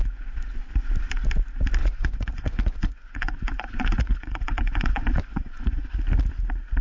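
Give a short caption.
Mountain bike descending a rough dirt trail, heard from a helmet-mounted camera: a steady heavy rumble of wind on the microphone, with frequent sharp knocks and rattles as the bike hits bumps and roots.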